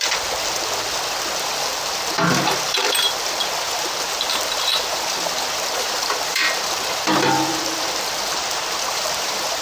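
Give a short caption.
Steady rushing of a small brook.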